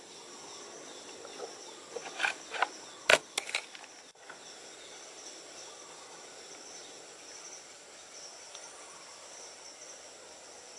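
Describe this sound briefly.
Steady high-pitched chorus of forest insects, unchanging throughout.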